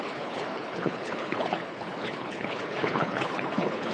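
Steady rushing of fast river water through rapids, with scattered faint ticks and splashes.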